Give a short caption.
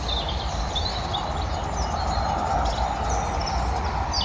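Small birds singing and chirping.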